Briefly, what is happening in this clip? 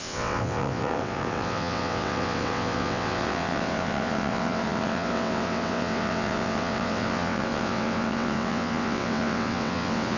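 Tatra 813 8x8 truck's diesel engine running under load as the truck crawls through rough off-road ground, its pitch rising and falling with the throttle.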